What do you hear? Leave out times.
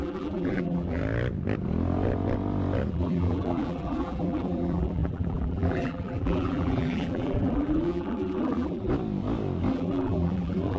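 Yamaha YFZ450R quad's single-cylinder four-stroke engine revved hard, its pitch climbing and falling over and over under changing throttle, with knocks and clatter from the machine being ridden through brush and branches.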